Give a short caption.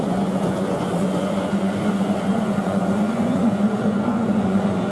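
Kyotei racing boats' two-stroke outboard engines running at full speed, a steady loud drone.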